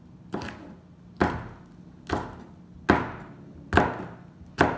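Chef's knife slicing a poblano chile into thin strips on a plastic cutting board. Six separate strokes, each ending in a knock of the blade on the board, a little under one a second.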